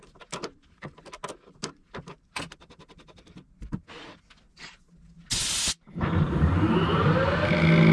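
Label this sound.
lathe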